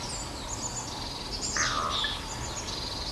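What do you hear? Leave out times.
Harsh, crow-like bird calls.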